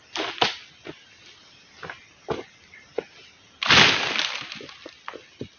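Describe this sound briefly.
Oil palm harvesting with a long-poled sickle: scattered knocks, ticks and rustling.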